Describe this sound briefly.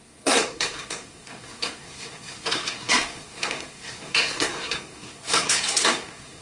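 Hammer blows on the steel case of a desktop computer, with metallic clanks and clatter as its panels and parts are bashed and pried apart. Sharp, irregular knocks throughout.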